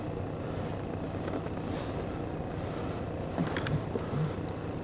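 Patrol car idling with a steady low rumble, and a few light knocks about three and a half to four and a half seconds in.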